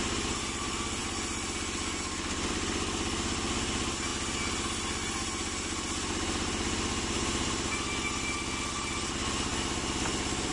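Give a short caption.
Band sawmill running steadily while pine boards are fed through the blade: a continuous mechanical drone with no clear breaks.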